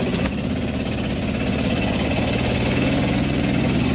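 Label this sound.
auto-rickshaw engine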